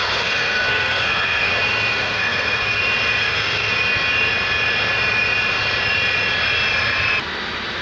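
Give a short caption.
Jet engines of a taxiing Alaska Airlines Boeing 737-200, its Pratt & Whitney JT8D turbofans giving a loud, steady whine over a rushing roar.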